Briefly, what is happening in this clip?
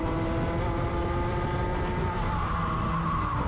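Racing kart engine at full race pace: its note climbs steadily as the kart accelerates.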